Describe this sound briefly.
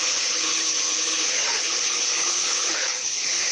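Cordless drill spinning a cylinder hone inside a cast-iron cylinder bore of a Bedford RL engine block, deglazing the liner.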